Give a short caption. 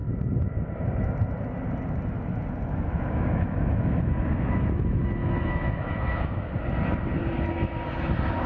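Boeing 787-9 Dreamliner's twin turbofan jet engines at takeoff thrust: a loud, steady jet roar with several whining tones as the airliner rolls down the runway, lifts off and climbs away.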